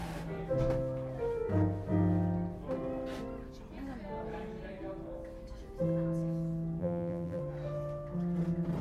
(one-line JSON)
{"title": "workum: camping site restaurant - the city, the country & me: sound check", "date": "2015-08-01 19:23:00", "description": "sound check of a band, some tourists on the terrace of the restaurant\nthe city, the country & me: august, 1", "latitude": "52.96", "longitude": "5.41", "timezone": "Europe/Amsterdam"}